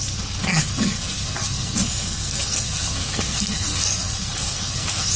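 Short, low grunts from a macaque, the strongest about half a second in and another just after, with fainter ones later. Brief, high rising chirps repeat faintly throughout.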